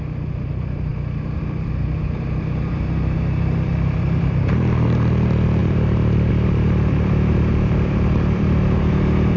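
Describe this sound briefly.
KTM 1290 Super Duke R's V-twin engine heard from the rider's seat.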